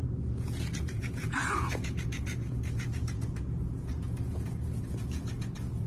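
An electric flapping fish cat toy wriggling in a cat's grip, with a rapid run of fine clicks and scuffs over a steady low hum. One short, louder sound that bends in pitch comes about one and a half seconds in.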